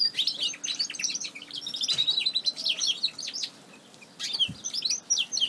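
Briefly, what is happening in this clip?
Aviary finches chirping and twittering in busy spells.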